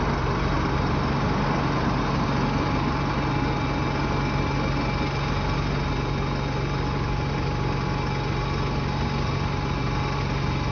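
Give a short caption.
London double-deck bus's diesel engine idling steadily while parked.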